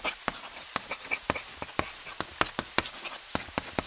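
Chalk writing on a hard surface: a quick, irregular run of short, sharp strokes, several a second, as letters are drawn.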